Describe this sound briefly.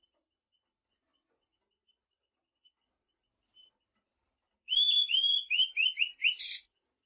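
Songbird known in Indonesian as 'selendang biru' singing.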